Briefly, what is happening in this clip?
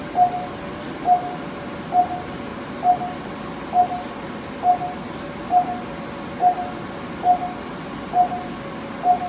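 Operating-room patient monitor beeping with each heartbeat.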